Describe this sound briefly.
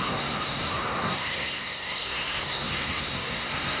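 A passenger train moving slowly through the station.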